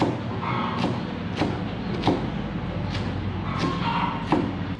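Cleaver chopping green onions on a wooden chopping board: a series of separate knocks of the blade on the wood, about one every two-thirds of a second.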